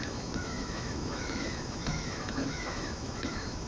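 A few light clicks of a metal knitting hook working the pegs of a knitting loom, over a steady background hiss, with faint repeated bird calls in the background.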